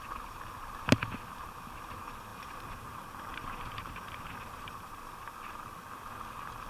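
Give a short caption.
Fuji Beartooth 27.5+ mountain bike descending a rough dirt track: steady rolling noise from the plus-size tyres with the bike rattling over bumps and a low rumble.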